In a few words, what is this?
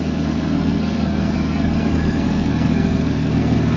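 car engine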